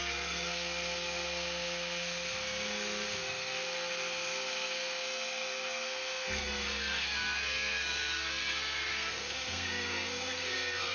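Angle grinder running with its disc grinding the chipped plywood edge of a skateboard deck, a steady harsh grinding noise over the motor's whine. The whine sags in pitch about six and a half seconds in and wavers near the end as the disc is pressed into the wood.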